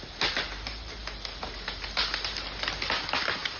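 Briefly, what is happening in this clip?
A dead, leaning tree coming down into the brush.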